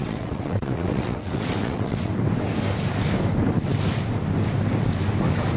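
Wind buffeting the microphone aboard a moving excursion motor boat, over a steady low rumble of the boat and the rush of water past the hull. Brief hissing surges come every second or so.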